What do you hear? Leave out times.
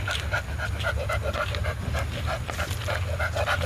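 Female pit bull-type (Staffordshire) dog panting fast and steadily, breath after breath without a break, while straining on her leash.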